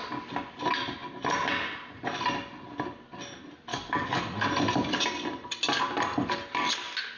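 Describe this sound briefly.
Steel gears and synchronizer parts of an old Ford synchromesh transmission clinking and clattering against each other and the transmission case as they are fitted together by hand. The knocks come irregularly, some with a short metallic ring.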